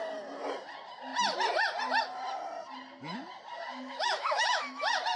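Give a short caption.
Gibbons singing in rapid series of repeated whooping notes, with a dog howling along.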